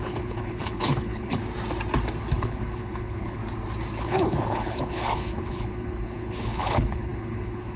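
A cardboard box being handled and opened by hand: a few short scrapes and taps of cardboard, spread out, over a steady low hum.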